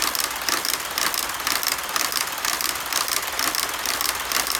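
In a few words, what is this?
model train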